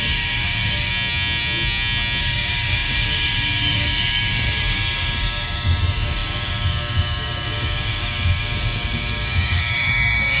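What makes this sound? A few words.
hair trimmer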